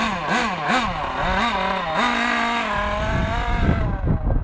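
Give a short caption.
Kyosho Inferno Neo 1/8 nitro buggy's two-stroke glow engine running during break-in, close by, its pitch wavering up and down.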